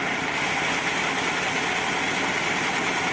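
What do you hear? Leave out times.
Band sawmill and its diesel drive engine running steadily at constant speed with no cut under way, a loud even mechanical drone.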